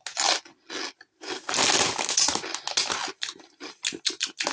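Crinkle-cut potato crisps being crunched and chewed in the mouth: a run of irregular crackling crunches, thickest about one and a half seconds in, from crisps that are hard and crunchy.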